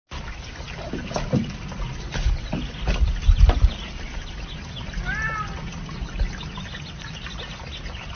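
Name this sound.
water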